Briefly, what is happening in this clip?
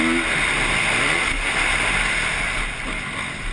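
Motocross dirt bike engine under hard riding, its revs climbing again and again and dropping back between gear changes, with a few brief dips in the sound.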